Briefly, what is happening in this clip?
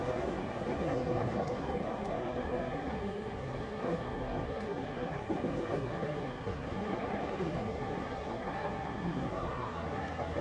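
E231-series electric train running, heard from inside the car: a steady rumble of wheels on rail.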